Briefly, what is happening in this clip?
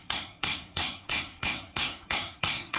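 Hand hammer striking a red-hot steel hoe blade on an anvil, with the anvil ringing.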